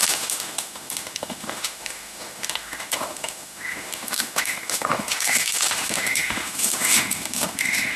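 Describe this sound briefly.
Frogs calling in a steady series of short croaks.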